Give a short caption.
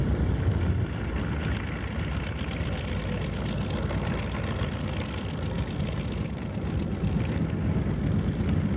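A WWII piston-engine propeller fighter running on the ground while taxiing: a loud, steady engine rumble with propeller noise.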